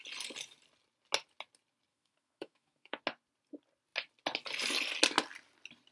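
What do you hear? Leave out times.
Thin disposable plastic water bottle crackling and clicking in the hand as it is lifted, drunk from and lowered. Scattered sharp clicks.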